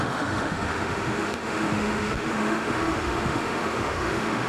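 Countertop blender motor running steadily at speed, blending a milkshake of ice cream, milk and graham crackers until smooth.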